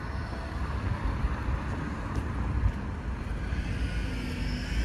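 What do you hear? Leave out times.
Outdoor street traffic noise.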